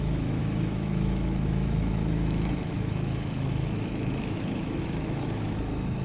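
Small hire motorboat's engine running steadily as the boat cruises, a low even hum with a steady hiss over it.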